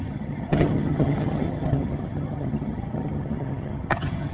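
Aerial firework shells bursting: a sharp bang at the start, a louder one just under a second in, then two more close together near the end, with a low rumble between the bangs.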